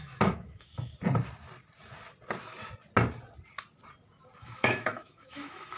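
Glass rum bottle, steel jigger and glass tumbler being handled and set down on a tabletop: several sharp knocks and clinks, one ringing briefly, with rustling handling between them.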